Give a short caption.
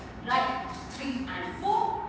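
Speech only.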